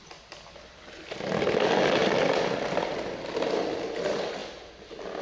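Plastic toy dump truck rolling across a tiled floor, its hard plastic wheels rattling and grinding. It starts about a second in, eases off briefly near the end, then picks up again.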